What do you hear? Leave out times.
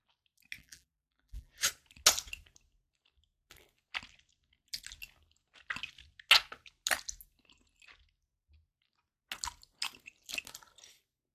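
Close-miked chewing of a mouthful of mala tang with bean sprouts: crisp crunching and wet mouth clicks in dense runs.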